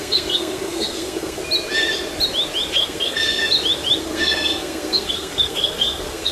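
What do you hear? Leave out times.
Juvenile American goldfinch begging calls: a steady, quick run of short high chirps and down-slurred notes.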